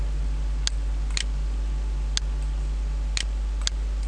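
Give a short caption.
Computer mouse clicking.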